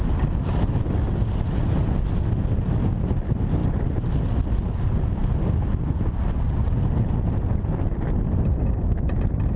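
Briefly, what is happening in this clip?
Wind noise from a camera microphone mounted on a hang glider in flight: a steady, low rush of airflow buffeting the mic.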